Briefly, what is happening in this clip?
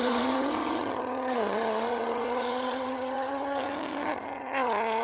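A Volkswagen Golf accelerating hard away through the gears, its engine note climbing and dropping at three upshifts before fading into the distance.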